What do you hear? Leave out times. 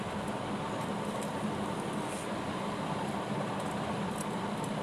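Steady droning hum and hiss throughout, with a few faint small clicks from a screwdriver turning screws in a fog lamp's metal mounting bracket.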